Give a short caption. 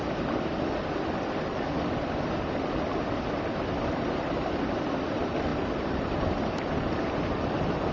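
Water pouring over a stone weir spillway into the pool below, heard close up.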